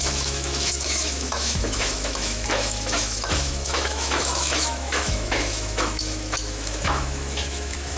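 Metal spoon stirring and scraping hand-made vermicelli (seviyan) frying in oil in a steel karahi: frequent clinks and scrapes of metal on metal over a light sizzle, with a steady low hum underneath.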